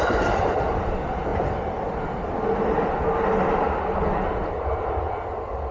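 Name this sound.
train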